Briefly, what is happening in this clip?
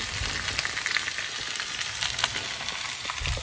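Root vegetables sizzling in fat in a cast-iron pan under a roasting leg of lamb on a kamado grill: a steady frying hiss with a few light crackles.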